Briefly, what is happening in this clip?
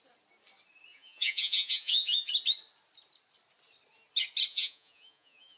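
Oriental magpie-robin (kacer) singing.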